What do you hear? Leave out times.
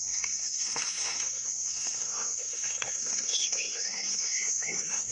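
Steady high-pitched drone of insects.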